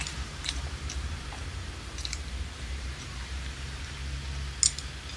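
Someone eating a meal: faint chewing and scattered small clicks of tableware, with a sharper click about four and a half seconds in, over a low steady hum.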